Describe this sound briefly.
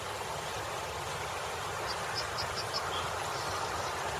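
Water from a boulder fountain splashing steadily into its pool, with road traffic passing behind it.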